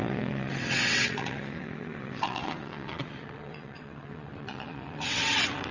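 Two short hisses of compressed air, about four seconds apart, with a few small metallic clicks between them from tyre-changing tools on a motorcycle wheel rim. A vehicle engine hums and fades away at the start.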